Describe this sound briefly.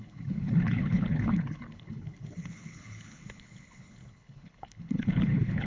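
Scuba breathing heard underwater.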